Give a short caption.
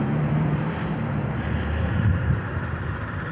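Street traffic: a car engine hum close by.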